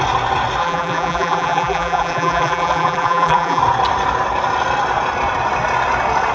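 00 gauge model Class 37 diesel locomotive running with its train of coaches: a steady, even drone with a few faint ticks.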